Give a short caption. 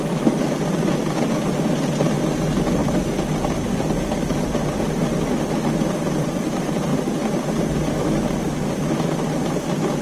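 A steady, even hiss with no separate events in it.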